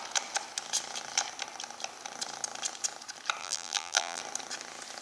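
A young cat sucking on a human finger as if nursing: irregular soft wet clicks and smacks from its mouth, several a second.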